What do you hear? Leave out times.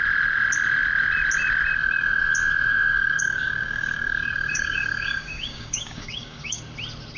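Chorus of frogs calling in a marsh.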